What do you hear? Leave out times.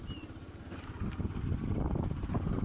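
Motorcycle engine running steadily while riding over a rough dirt trail, with several thumps and knocks from the bike jolting over bumps.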